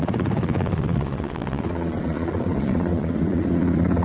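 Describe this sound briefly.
U.S. Coast Guard MH-60 Jayhawk helicopter flying low overhead: a steady rotor beat over the running turbine engines, swelling and easing slightly as it moves.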